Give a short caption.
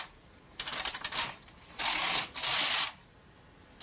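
Carriage of a Bond hand knitting machine pushed back and forth across the needle bed, knitting rows.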